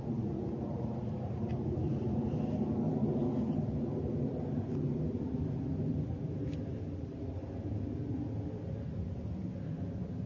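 McDonnell Douglas MD-88 airliner's two rear-mounted Pratt & Whitney JT8D turbofans, a deep, loud rumble as it climbs away overhead after takeoff, slowly fading.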